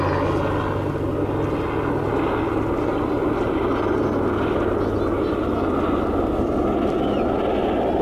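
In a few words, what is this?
toy train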